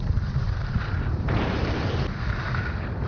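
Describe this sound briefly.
Skis hissing and scraping over snow on a downhill run, the sound swelling and fading with the turns, under a heavy low rumble of wind on the microphone.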